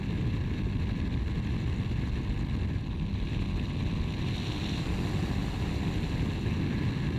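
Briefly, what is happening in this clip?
Gyrocopter in flight: its engine and pusher propeller running steadily, loud, with rushing air, heard from a camera mounted on the aircraft.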